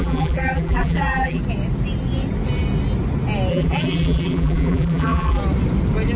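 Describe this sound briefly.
Steady low road and engine rumble inside a moving car's cabin, with a woman's voice over it.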